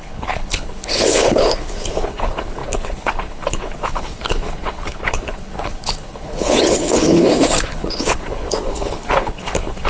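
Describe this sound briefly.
Close-up eating sounds of chewy wide Chinese glass noodles in spicy sauce: steady wet chewing and mouth clicks, with three louder slurps spread through.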